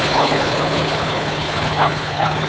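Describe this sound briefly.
A truck's engine running with a steady low hum, with a dog barking off and on over it.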